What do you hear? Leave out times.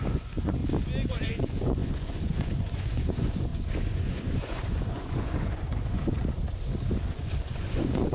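Wind rushing over a moving camera's microphone while riding downhill on a snowboard, with the scrape of board edges on groomed snow swelling now and then as the rider carves.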